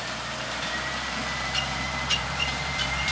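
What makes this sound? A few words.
tractor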